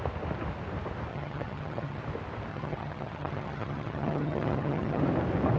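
Crackling hiss of an old black-and-white film soundtrack, dotted with small clicks, with one sharper crack about three and a half seconds in. The noise grows louder near the end.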